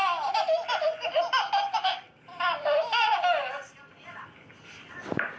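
Baby laughing and squealing in two bouts, the second ending about four seconds in. A single sharp click follows about five seconds in.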